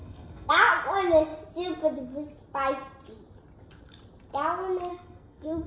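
Voices, mainly children's, in several short bursts of speech or vocalising with gaps between them.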